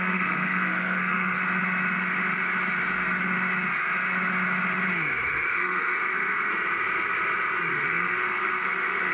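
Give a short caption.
Stihl MSA 200 C battery chainsaw running at full speed while carving a small log, a steady electric whine that dips in pitch briefly as the chain bites into the wood.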